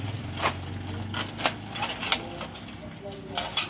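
Sharp metallic clicks and taps from the sheet-metal reflector and rod-retaining strip of an electric room heater as the heating rod is worked loose and pulled out. Under them is a steady low hum that fades about halfway through.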